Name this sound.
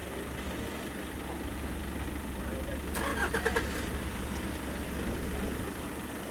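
car engine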